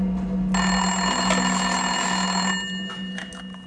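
Landline telephone bell ringing: one ring of about two seconds, starting under a second in and fading away, over a steady low hum.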